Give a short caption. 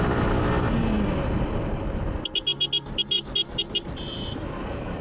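Yamaha R15's single-cylinder engine with a full-system exhaust, revved hard several times, each rise in pitch ending in a drop as the throttle closes or the gear changes, over steady wind and road noise.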